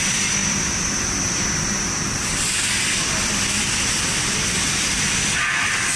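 PLASTAR MSD 45 monolayer HDPE blown film machine running: a steady mechanical noise with a constant high-pitched whine and air hiss. The hiss swells briefly about two and a half seconds in and again about five and a half seconds in.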